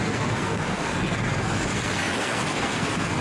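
Wind buffeting the microphone over the steady wash of choppy sea surf, with a swell of hiss about halfway through.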